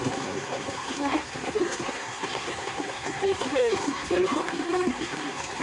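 Shallow rocky stream running and trickling over stones.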